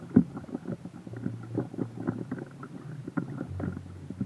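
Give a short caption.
River wavelets lapping and slapping against a small floating craft right at the waterline. The splashes are irregular over a low rumble.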